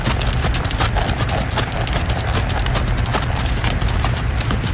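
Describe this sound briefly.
Hoofbeats of a ridden American Quarter Horse moving on a dirt arena, a run of short irregular clicks, over a steady low rumble.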